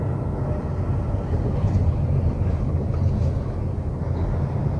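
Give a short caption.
Steady low rumble of engine and road noise from the vehicle being filmed from as it drives slowly along the highway.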